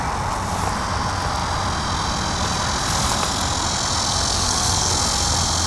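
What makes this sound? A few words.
insects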